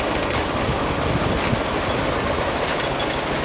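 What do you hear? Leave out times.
A truck engine idling steadily, with a few light clicks.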